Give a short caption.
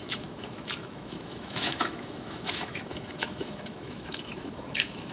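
Corn on the cob being bitten and chewed, the kernels giving irregular crisp crunches and pops as they are stripped off the cob.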